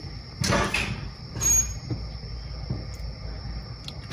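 Two short bursts of handling noise from a plastic coolant jug being picked up and opened, the first louder, about a second apart, over a faint steady high whine.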